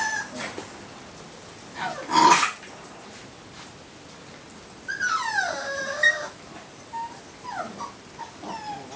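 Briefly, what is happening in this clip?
A litter of young puppies yipping, whining and play-growling as they wrestle, in short squeaky calls that slide in pitch.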